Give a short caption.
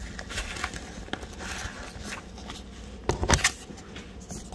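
Hands handling small objects and packaging: a steady run of rustling, scraping and small clicks.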